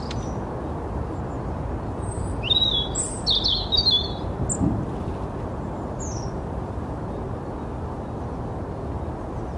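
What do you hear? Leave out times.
Small birds calling: scattered thin, high chirps and two bursts of rapid twittering over a steady outdoor hiss.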